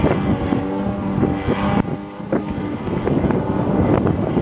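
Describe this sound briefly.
Engine of a radio-controlled aerobatic model airplane running in flight, its pitch rising and falling as it manoeuvres, with wind buffeting the microphone.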